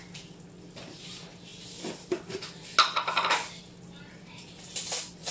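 Kitchen cabinet door opened and containers clinking and knocking as they are moved about on the shelf, with a cluster of loud clinks about halfway through, over a steady low hum.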